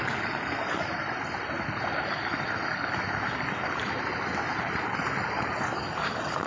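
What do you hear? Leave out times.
Steady rush of water flowing through an irrigation canal's sluice gate.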